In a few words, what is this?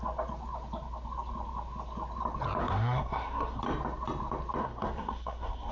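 stir stick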